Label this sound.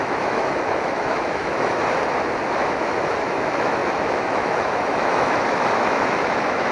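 wind noise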